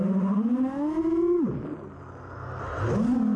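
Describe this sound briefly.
FPV racing quadcopter's brushless motors (BrotherHobby R5 2450kv spinning Gemfan Flash 5149 props) whining, the pitch rising and falling constantly with the throttle.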